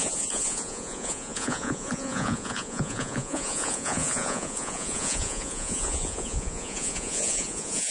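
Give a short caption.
Honeybees buzzing at an open hive, with scattered knocks and scrapes as the hive's metal-covered lid is handled and lifted off. A steady high-pitched whine runs under it all.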